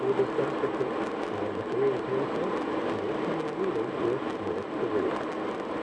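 Steady road and tyre noise of a car at highway speed, heard inside the cabin, with a muffled talk-radio voice running faintly underneath.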